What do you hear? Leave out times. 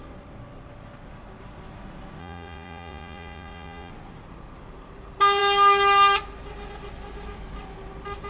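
Truck horns honking over the low running of lorry engines: a short blast.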